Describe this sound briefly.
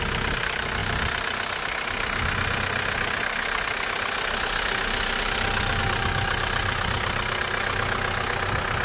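2011 John Deere 4720 tractor's turbocharged four-cylinder diesel engine idling steadily, heard up close with the hood raised.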